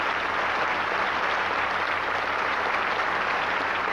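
Large banquet audience applauding, a steady dense patter of many hands clapping.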